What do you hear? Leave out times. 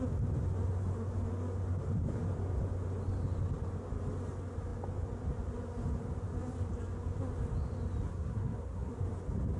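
A honeybee colony buzzing steadily over an open hive with its frames exposed.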